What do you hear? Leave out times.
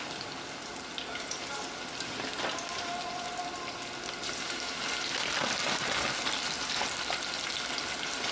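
Breaded broccoli florets deep-frying in hot oil in a saucepan: a steady sizzle full of crackles.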